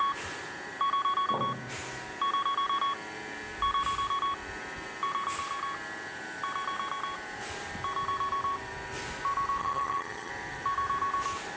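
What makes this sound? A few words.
warning beeper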